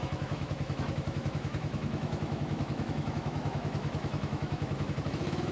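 A steady, low mechanical drone that pulses rapidly, about ten beats a second, easing into a smoother hum near the end.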